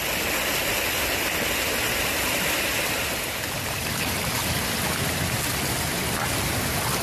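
Rushing river water, a steady hiss. A low rumble joins about halfway, with a few light clicks near the end.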